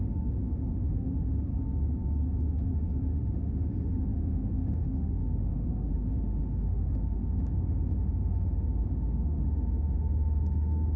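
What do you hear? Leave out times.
Airbus A320neo's CFM LEAP-1A engines at takeoff thrust during the takeoff roll, heard from inside the cabin over the wing: a steady high fan whine over a loud low rumble.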